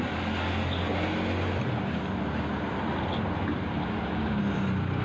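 Steady road traffic running past, with a low engine hum underneath. A short clink, like cutlery against a bowl, comes right at the start.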